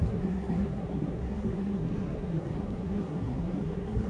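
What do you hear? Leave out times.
Airbus A320 cabin noise while taxiing after landing: the engines run at low power with a steady hum and low rumble, unchanged throughout.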